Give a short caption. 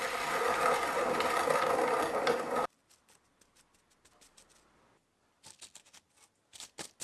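Restored antique hand-cranked cast-iron sugar grinder being turned.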